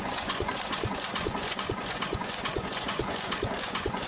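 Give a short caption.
Fairbanks-Morse Model Z single-cylinder stationary engine running at a steady speed, each firing stroke an even, sharp beat.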